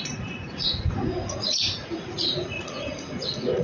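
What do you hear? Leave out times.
Small birds chirping in short, scattered high calls.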